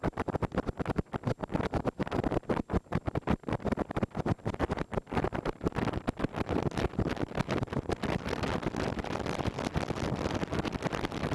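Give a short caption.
Motorcycle riding at road speed.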